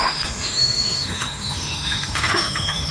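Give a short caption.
Small birds chirping.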